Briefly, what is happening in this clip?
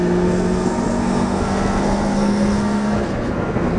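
Classic racing car's engine heard from inside the cockpit under hard acceleration.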